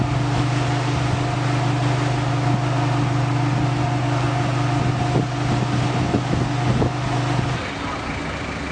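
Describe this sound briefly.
A steady engine hum holding a few fixed pitches.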